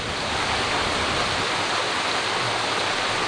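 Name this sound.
stream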